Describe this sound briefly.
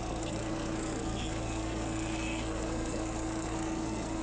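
JCB 30 Plus mini excavator's diesel engine running steadily at a constant pitch while the machine works its boom and arm.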